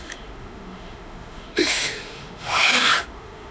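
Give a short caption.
A man crying.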